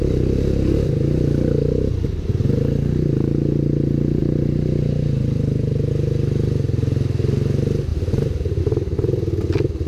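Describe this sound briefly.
Dirt bike engine running and revving unevenly, muffled, with frequent knocks and clatter as the bike rides over a rough, muddy trail.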